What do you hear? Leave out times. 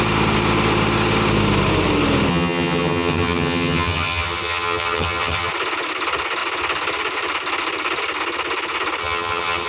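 Sonalika DI-50 RX tractor's diesel engine running.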